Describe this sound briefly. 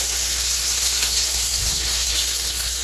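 Skin-on wood duck breast frying in browned butter in a pan on the stove: a steady sizzle.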